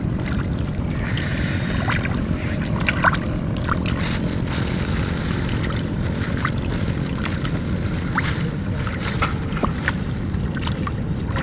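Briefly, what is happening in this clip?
Rice seedlings pulled by hand from a flooded seedbed, their roots swished in the muddy paddy water: repeated small splashes and sloshing over a steady low rumble.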